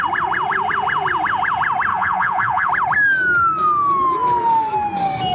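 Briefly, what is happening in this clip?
Police car siren over the rumble and revving of a column of motorcycle engines. The siren starts with a fast up-and-down yelp, winds down in one long falling sweep.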